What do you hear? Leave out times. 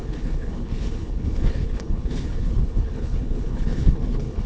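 Wind buffeting the microphone of a camera mounted on a moving road bike, a steady low rumble.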